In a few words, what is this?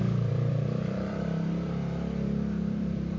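vehicle engine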